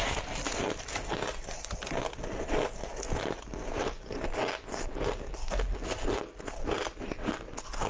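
Biting and chewing chunks of packed, snow-like frozen ice: a continuous run of sharp crunches and crackles.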